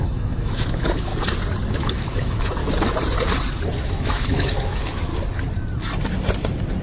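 Shallow river water sloshing and splashing as a large goonch catfish is hauled out by hand on a fishing line, then scuffing and knocking on the wet muddy bank as it is carried off, with a steady rush of outdoor noise underneath.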